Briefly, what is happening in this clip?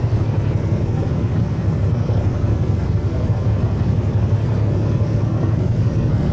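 Cummins ISL9 diesel engine of a 2009 NABI 416.15 transit bus heard from on board, running with a steady low rumble that holds an even pitch.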